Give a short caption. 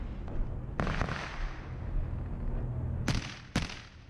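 Semi-automatic .22 rimfire rifle firing in quick strings of shots, each crack echoing off the range's concrete walls.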